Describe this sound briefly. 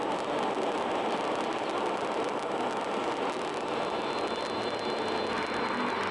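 Steady road and tyre noise with engine hum inside a car's cabin cruising at highway speed.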